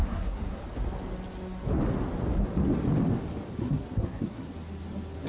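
Thunderstorm: steady heavy rain with rumbling thunder, the rumble swelling louder about two seconds in.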